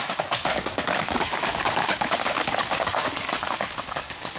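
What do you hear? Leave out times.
Racking horse's hooves on a gravel road in a fast, even four-beat speed rack: a rapid, steady patter of hoofbeats.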